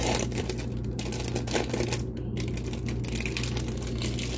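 Plastic wrapper of an individually wrapped processed cheese slice crinkling and clicking as it is peeled open, in quick irregular ticks that come thickest in the first second.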